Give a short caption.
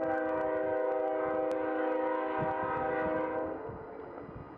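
GE AC4400CW diesel locomotive running as it approaches, growing louder.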